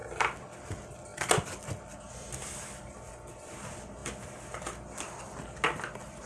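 Tarot cards being handled and shuffled at a table: a few soft, scattered clicks and taps of cards, over a faint steady hum.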